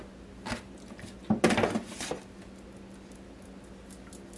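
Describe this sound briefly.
Raw Cornish hens being handled and shifted in a disposable aluminium foil pan: two soft knocks.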